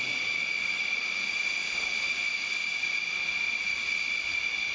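Weight-shift microlight trike's engine and pusher propeller running steadily in flight: a high, unchanging whine.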